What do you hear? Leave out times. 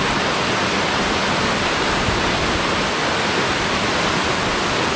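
Mountain stream water rushing in a steady, even hiss.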